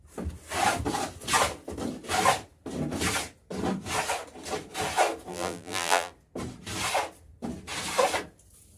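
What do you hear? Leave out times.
Repeated hand-tool strokes scraping along the edge of a wooden boat plank, cutting the bevel on the garboard plank.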